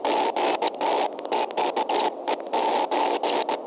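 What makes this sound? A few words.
static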